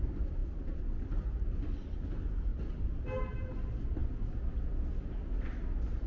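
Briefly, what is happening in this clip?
Steady low rumble of a subway train.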